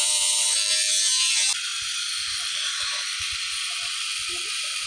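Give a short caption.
Cartridge tattoo machine running steadily as the needle lines an outline on skin.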